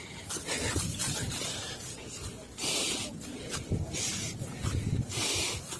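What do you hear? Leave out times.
Running footsteps crunching and rustling through dry fallen leaves on a steep forest trail, an irregular stream of short crunches, together with a runner's hard breathing.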